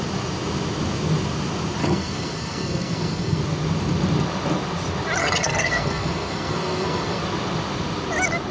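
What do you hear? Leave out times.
Steady low drone of a car driving, heard from inside the cabin.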